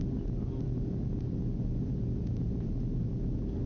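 Steady cabin drone of a Boeing 767-300 in flight, heard from a window seat: a constant jet-engine and airflow rush with a steady low hum underneath.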